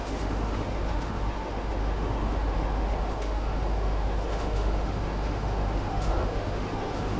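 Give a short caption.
Steady low rumble and hiss inside an ETS electric train carriage.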